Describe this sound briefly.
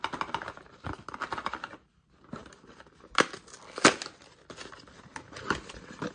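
Kinder Surprise egg packaging being torn open and crinkled by hand, in irregular bursts of rustling broken by a few sharp clicks.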